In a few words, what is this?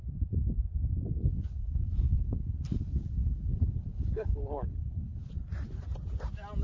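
wind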